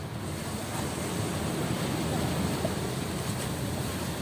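Ocean surf washing on the beach, with wind rumbling on the microphone; the wash swells a little around the middle.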